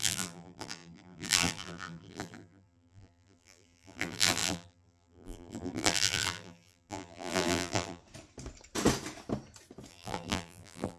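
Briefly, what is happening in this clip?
Die-cast metal toy cars clinking and knocking against one another and onto a hard tabletop, in irregular bursts of clatter with short pauses between.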